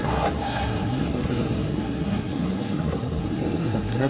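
Steady outdoor background noise on a soccer field, with faint distant voices calling out during the first second.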